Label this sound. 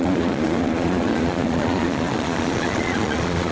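rumble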